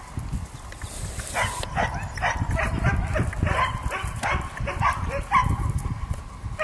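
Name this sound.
dog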